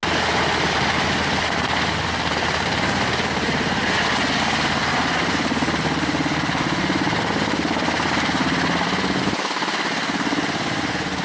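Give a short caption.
MH-60S Sea Hawk helicopter running, its rotors and twin turboshaft engines heard as a continuous loud noise.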